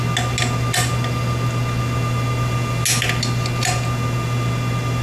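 Irregular metal clicks and clinks of a hand wrench on the exhaust header's flange nuts as they are tightened down. There are a few sharp taps in the first second and a quick cluster about three seconds in, over a steady low hum.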